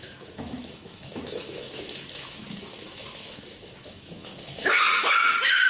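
Small dogs playing on a hard floor: light scuffling for most of the time, then near the end a run of loud, high-pitched yapping barks.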